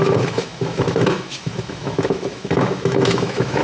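Irregular soft taps, clicks and rustles of play-dough being peeled off a hard plastic bear-shaped container and handled.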